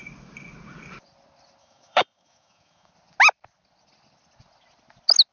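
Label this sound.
dog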